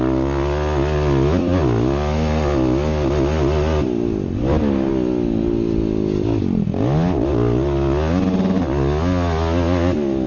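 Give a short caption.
Yamaha motocross bike's engine heard close up from the rider, revving up and down over and over as the throttle is opened and closed and gears change, with brief drops in revs now and then.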